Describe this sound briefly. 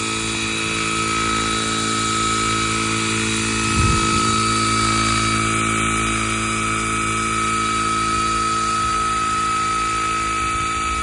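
Vario Chinook tandem-rotor radio-controlled model helicopter hovering, its rotors and drive running steadily with a high whine.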